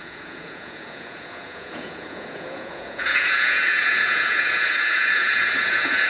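Built-in sound decoder of a Minitrix N scale Bavarian S 3/6 steam locomotive model, playing through its small speaker. It gives a soft steady steam hiss, then a loud, long, steady whistle that starts suddenly about halfway through and keeps going.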